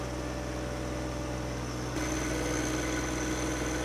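John Deere 1025R compact tractor's three-cylinder diesel engine running steadily, heard from the operator's seat. About two seconds in the sound changes abruptly and a faint high whine joins it.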